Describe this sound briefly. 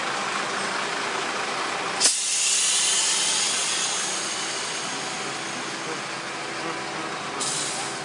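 Diesel engines of a concrete mixer truck and a concrete pump truck running steadily.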